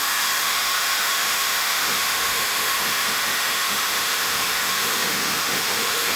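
Corded DeWalt electric drill starting up with a brief rising whine, then running steadily at full speed as its bit bores into an iPad.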